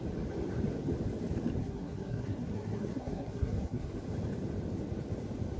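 Wind buffeting the microphone: a steady low rumble with no clear strokes or tones.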